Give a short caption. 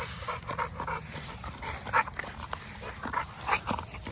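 XL American Bully dog panting with its tongue out.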